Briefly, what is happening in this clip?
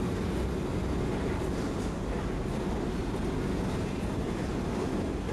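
Kawasaki R62 subway train pulling into an underground station and rolling slowly along the platform, a steady loud rumble of wheels and running gear.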